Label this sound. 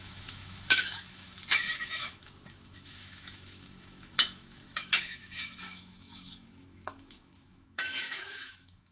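wok spatula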